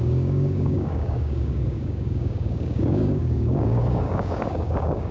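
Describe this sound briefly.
Yamaha TMAX 530 scooter's parallel-twin engine running while riding, its pitch rising and falling with the throttle.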